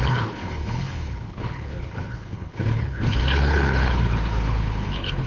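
Triumph Bonneville SE's parallel-twin engine pulling away and accelerating, with a short drop in the engine note about three seconds in before it picks up and rises again.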